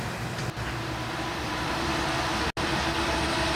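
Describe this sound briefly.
Freight train rolling past, the wheels of autorack cars giving a steady low rumble on the rails.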